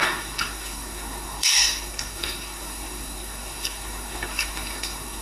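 Handling of a DJI Osmo Mobile 4 smartphone gimbal and its phone clamp: scattered small plastic ticks and one sharp snap a little under one and a half seconds in.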